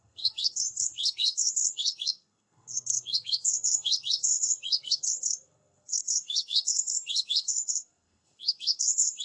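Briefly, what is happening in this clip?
A great tit singing.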